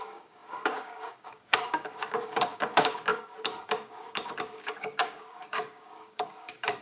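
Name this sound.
screwdriver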